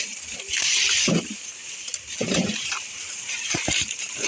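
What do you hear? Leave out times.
Dry maize husks and leaves crackling and rustling as ears of corn are husked and picked by hand, with many short sharp crackles and a couple of duller swishes.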